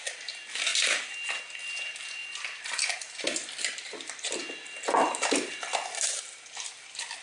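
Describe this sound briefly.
Dog crunching frozen raw chicken on the bone, the bones snapping between its teeth: irregular sharp cracks with wet chewing in between.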